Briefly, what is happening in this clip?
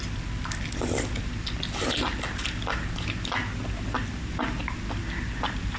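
Close-up eating sounds of oden noodles being sucked in and chewed.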